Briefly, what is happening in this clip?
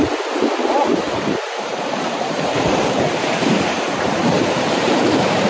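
Ocean swell surging and washing white water over a rock ledge, with wind buffeting the microphone in gusts.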